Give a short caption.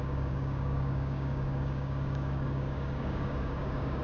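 2000 Ford F350's 7.3L turbo diesel droning steadily at highway speed, with tyre and wind noise, heard inside the cab.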